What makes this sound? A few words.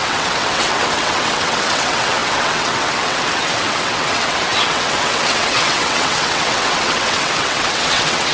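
wind in trees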